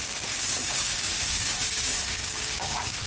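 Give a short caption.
Food stir-frying in a pan over a gas burner.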